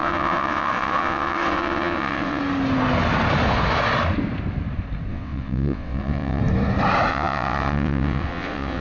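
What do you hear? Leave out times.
BMW engine held at high revs while the car drifts on wet asphalt.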